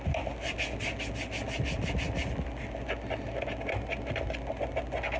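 Acetone-dampened tissue rubbing on a clear plastic tool case in quick, even strokes, with a light knock of plastic on the bench about a third of a second in and another near four seconds.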